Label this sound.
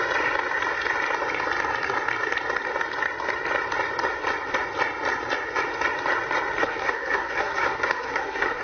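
applause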